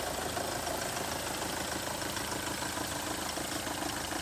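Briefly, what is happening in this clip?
Ford Mondeo 2.0-litre four-cylinder turbodiesel engine idling steadily with the bonnet open.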